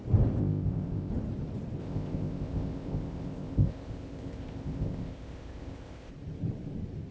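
Low, rough rumbling noise that cuts in abruptly and slowly fades.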